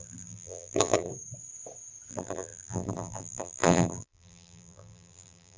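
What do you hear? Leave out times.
Scattered knocks and clatter of kitchen things being handled, over a steady high trill of night insects.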